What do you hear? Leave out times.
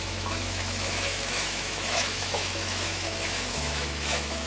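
Chicken and carrots sizzling faintly in a frying pan, with a spatula stirring and scraping against the pan a few times.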